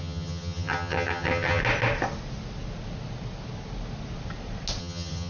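Light taps and clicks of a clear acrylic stamp block being handled and pressed onto cardstock: a quick run of about eight taps a second or so in, then a single tap near the end.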